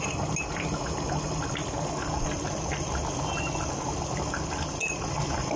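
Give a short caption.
Wooden spoon stirring chicken biryani in a metal cooking pot, with scattered knocks and scrapes of the spoon against the pot and the wet sound of the rice and broth over a steady background hiss.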